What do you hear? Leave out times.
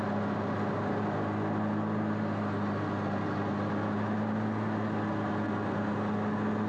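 Bad Boy ZT Elite zero-turn mower's engine running steadily under mowing, a constant drone.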